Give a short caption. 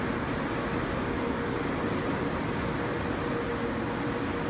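Tommy Car Wash Systems conveyor tunnel running: a steady rush of spraying water under a constant machinery hum.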